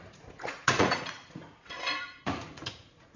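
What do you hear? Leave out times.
Metal safety deposit boxes clanking, scraping and rattling as they are handled and pulled from their compartments. Irregular knocks and clatters come in clusters throughout.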